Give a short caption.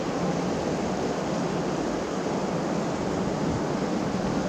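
Heavy tropical rain pouring down steadily, a dense, even hiss with no let-up.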